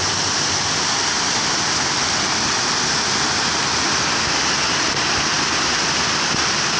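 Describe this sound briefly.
Muddy floodwater pouring down a stepped concrete weir, a steady rushing of water with a few brief clicks.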